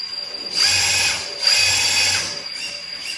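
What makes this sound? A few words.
hydraulic pump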